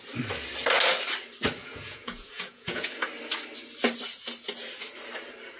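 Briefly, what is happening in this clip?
Scattered clicks, knocks and scrapes of hand work on a drywall patch in a ceiling, with a few sharper knocks.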